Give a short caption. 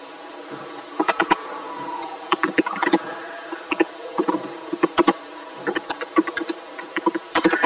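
Computer keyboard typing: faint, irregular runs of key clicks with short pauses between bursts.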